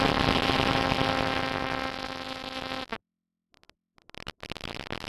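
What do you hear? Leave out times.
Electric motor and propeller of a Bixler model plane, whining steadily and stopping and starting several times as the throttle is opened and closed, over loud wind rush on the onboard camera.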